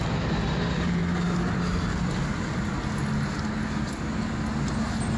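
Car engine and road noise heard from inside the cabin while driving, a steady hum.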